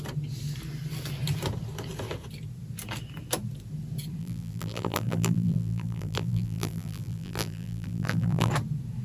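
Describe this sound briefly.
Model railway locomotive's small electric motor running on the track, a steady low hum with scattered light clicks.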